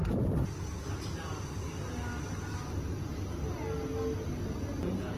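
Loud low wind rumble on the microphone for under a second. It cuts suddenly to quieter bar-room background: faint chatter of voices and a thin, steady high whine.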